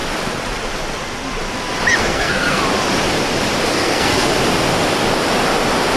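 Small ocean waves breaking and washing over shallow sand: a steady rushing surf noise that swells a little about two seconds in.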